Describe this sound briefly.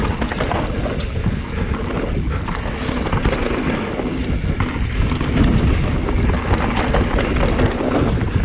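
Santa Cruz Megatower enduro mountain bike descending a rough trail at speed: tyres rolling over dirt and rock, with a constant clatter of chain, frame and suspension over the bumps and wind rushing on the helmet camera's microphone.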